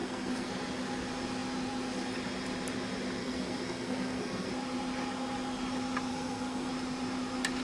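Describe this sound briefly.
Small metal parts of a 3D system motor mount and its aluminium profile being handled, giving a few light clicks and clinks.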